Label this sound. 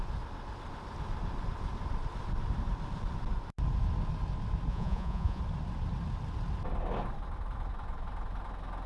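boat engine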